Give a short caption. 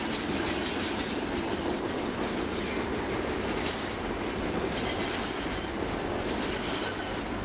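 Freight wagons of a container train rolling past, a steady loud rumble of steel wheels on the rails with a running clickety-clack from the wheels.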